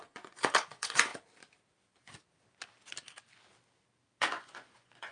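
A blister-carded Matchbox die-cast car being opened: plastic blister and cardboard card crackling and tearing in several short bursts, the loudest at the start and another near the end.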